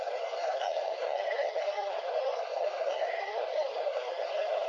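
Steady mid-pitched hiss from the nest webcam's microphone, with a faint short rising chirp repeating about every two seconds.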